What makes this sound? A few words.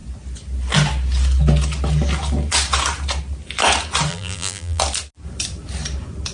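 slime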